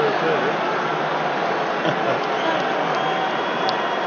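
Stadium crowd chatter: a steady din of many voices, with a nearby man's voice briefly near the start.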